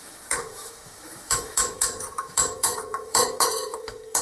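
A steel snap ring is being worked into its groove in a dirt-bike front wheel hub with a thin steel tool. It gives a string of sharp metallic clicks and taps, one about half a second in and then about three a second from about one and a half seconds in, each with a short ringing tone.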